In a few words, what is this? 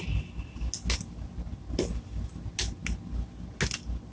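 paper handling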